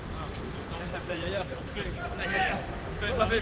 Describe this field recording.
Pedestrians on Rue du Roi de Sicile. Binaural recording.